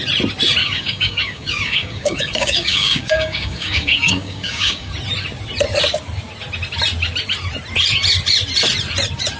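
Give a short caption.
Birds chirping, many short high calls overlapping throughout.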